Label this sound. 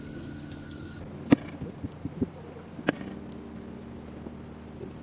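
knife chopping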